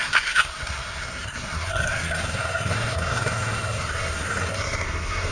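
Honda Deauville motorcycle's V-twin engine running steadily as the bike pulls away, rising a little in pitch about two seconds in. A few short sharp sounds come about half a second in.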